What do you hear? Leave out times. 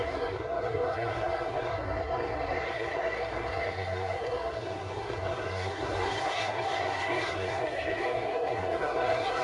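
Norfolk Southern freight locomotive's multi-chime air horn sounding one long unbroken blast as the train approaches and passes, over the low rumble of the train.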